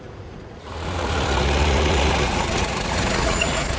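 Taxi cab pulling up and braking to a stop, starting about a second in: engine rumble with a high brake squeal.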